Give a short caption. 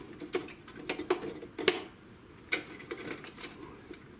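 Irregular clicks, knocks and scrapes of plastic and sheet-metal inkjet-printer parts being handled, as the carriage and rail assembly of an HP Smart Tank printer is worked loose from its catches and lifted out of the housing.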